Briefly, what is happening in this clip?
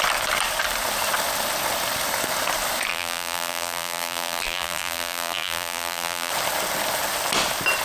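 Wine and clam juices simmering in an enameled cast-iron braiser with a steady sizzle.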